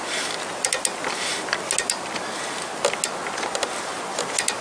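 Torque wrench's ratchet head on the crankshaft pulley bolt, giving sharp metallic clicks in four short groups of one to three. The crankshaft pulley turns with the bolt instead of the bolt tightening, because the crankshaft is not locked.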